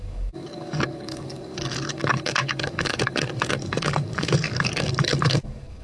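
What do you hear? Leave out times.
Metal handling noise from a wrench and brass air fittings on a cluttered worktable.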